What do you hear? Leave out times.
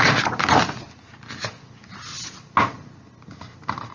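Pages of a large hardcover picture book being turned.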